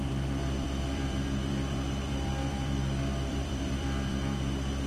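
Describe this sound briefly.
Fadal CNC vertical mill's spindle running an end mill through an aluminum footpeg under flood coolant: a steady machine drone with a high, constant spindle whine and the hiss of coolant spraying.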